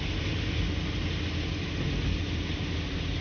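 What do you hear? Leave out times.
Car driving on a wet, slushy road, heard from inside: a steady low engine and road rumble with an even hiss of tyres on the wet pavement.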